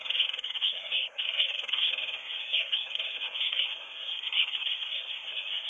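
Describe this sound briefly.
Songbirds chirping and singing, many short overlapping calls, with a lower wavering note underneath.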